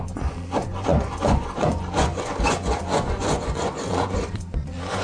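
A hand tool scraping back and forth on the layout's track work in quick strokes, about three a second.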